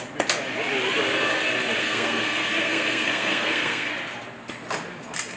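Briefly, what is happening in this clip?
Automated window-screen sealing machine at work.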